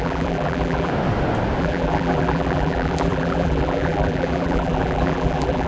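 Steady rush of surf on the beach, with one small click about halfway through.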